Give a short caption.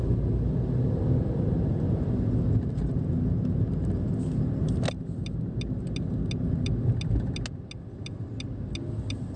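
Cabin sound of a Nissan March 1.2's three-cylinder engine and road noise in stop-and-go traffic, with a turn-signal relay ticking at an even rate.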